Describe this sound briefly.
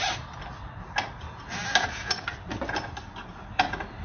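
Irregular metallic clicks and knocks of hand tools working on Jeep suspension parts.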